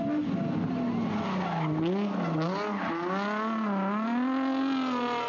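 A rally car's engine revving hard, its pitch dipping and rising several times as the throttle is worked, then climbing steadily near the end, with the tyres skidding as the car slides.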